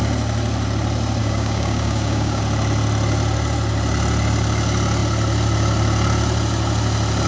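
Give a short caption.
Swaraj tractor's diesel engine running steadily while it pulls a rotavator through a flooded paddy field, puddling.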